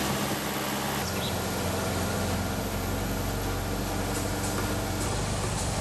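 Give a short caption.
Old air-cooled Volkswagen Beetle flat-four engines running as the cars drive along at a steady speed, with road and wind noise. The engine note changes abruptly a few times.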